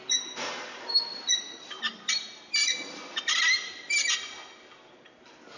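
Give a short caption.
Metal gym weights clinking and clanking.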